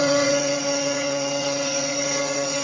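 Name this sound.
table saw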